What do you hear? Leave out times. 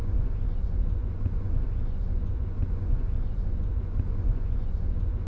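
Steady low rumble of a moving road vehicle's engine and tyres heard from inside the cabin, with a faint steady hum above it.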